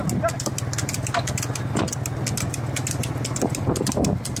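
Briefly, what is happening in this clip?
Motorcycle engine running steadily while riding alongside a trotting water buffalo pulling a two-wheeled racing cart on tarmac, with wind noise and hoofbeats.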